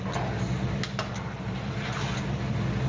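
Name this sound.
cooking pot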